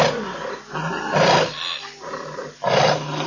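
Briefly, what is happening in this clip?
Lion roaring bout.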